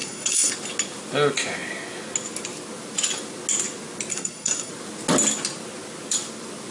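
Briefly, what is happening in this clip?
Small metal hand tools clicking and clinking against a mini lathe's steel motor mount and bolts as the motor is tensioned and tightened by hand: irregular sharp clicks.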